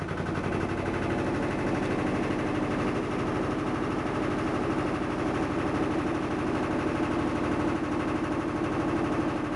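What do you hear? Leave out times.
Canal trip boat's inboard engine running under way, a loud, fast, even chugging beat that holds steady throughout.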